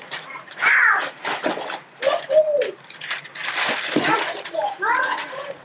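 Indistinct voices, with short gliding, coo-like vocal sounds, and a rustle of wrapping paper about four seconds in.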